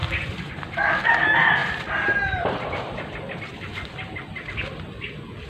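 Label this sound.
rooster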